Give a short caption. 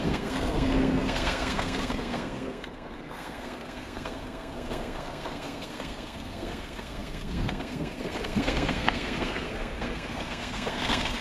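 Orbea Wild FS electric mountain bike riding fast over leaf-covered dirt singletrack. Wind rushes on the camera microphone, the tyres roll through dry leaves, and the bike rattles over the bumps.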